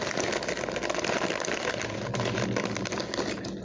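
Crinkly Ruffles chip bag rustling and crackling as a hand rummages inside it for chips.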